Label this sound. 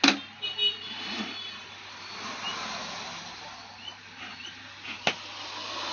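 vehicle horn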